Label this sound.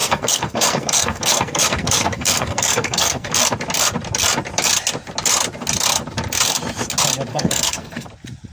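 ratchet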